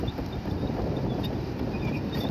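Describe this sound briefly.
Heavy earthmoving machinery at work on rock: an engine running under load beneath a steady, dense clatter of stone and steel.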